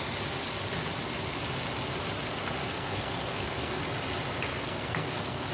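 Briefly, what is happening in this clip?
Steak, onions and mushrooms sizzling steadily in a cast-iron skillet, kept cooking by the pan's stored heat after the burner is switched off.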